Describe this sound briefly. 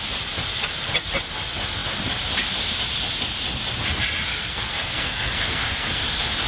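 Small steam tank engine number 51241 working a short goods train.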